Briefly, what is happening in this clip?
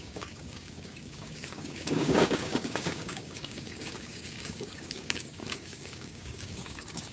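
A group of Chrouk Kandorl piglets grunting and snuffling as they root in dirt and dry litter, with many small scattered crackles and scuffs.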